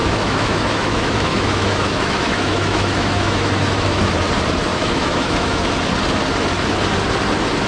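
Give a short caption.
Mountain stream water rushing over rocks, a steady, loud hiss with no break.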